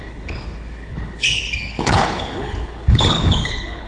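Squash rally: the ball struck by rackets and hitting the walls about once a second, with short squeaks of court shoes on the floor.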